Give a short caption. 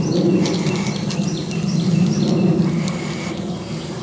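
Birds chirping in repeated short phrases over a steady low background hum.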